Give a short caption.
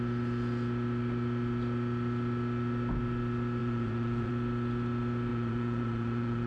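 Phase converter running with a steady electrical hum.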